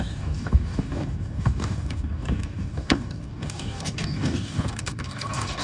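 Used engine oil draining in a thin stream from a car's oil pan into a drain pan, over a steady low rumble, with a few light knocks.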